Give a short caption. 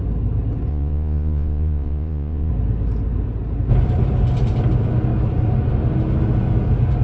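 JR highway coach cabin noise while under way.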